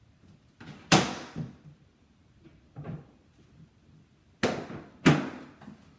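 Sharp clacks and knocks as magnetic guide strips are taken off a magnetically receptive feature wall and handled. There are three loud ones, one about a second in and two close together near five seconds, with softer knocks between.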